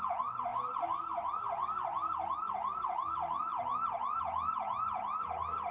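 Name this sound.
siren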